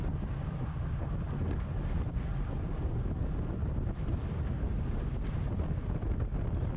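Wind buffeting the microphone of a camera moving at racing speed on a bicycle: a loud, steady low rush with no let-up.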